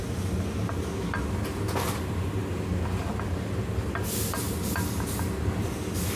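Light, irregular metallic clinks and ticks as the threaded input carrier is turned down by hand into the mud motor's lower unit housing, over a steady low shop hum, with a few short hissy rushes.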